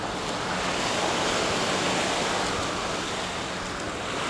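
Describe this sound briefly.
Small waves washing up on a sandy shore.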